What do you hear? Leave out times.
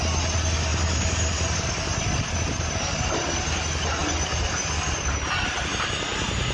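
Construction-site machinery.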